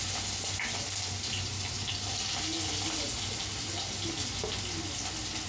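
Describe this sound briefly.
Chopped onion sizzling in hot oil in a kadai, with a spatula clicking and scraping against the pan as it is stirred.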